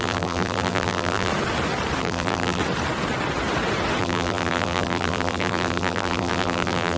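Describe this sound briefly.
Loud, steady wind noise buffeting the microphone of a camera mounted on a motorcycle riding at speed, mixed with tyre and road noise and covering the engine.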